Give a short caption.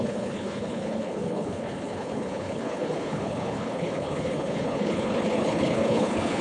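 Engine of a Daihatsu-based off-road trial truck revving up and down as it churns through a mud and water section.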